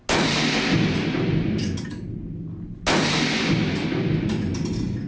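Two gunshots from a firearm in a fixed test rest, test-firing bullets, about three seconds apart. Each shot rings on for a couple of seconds in the echoing indoor range.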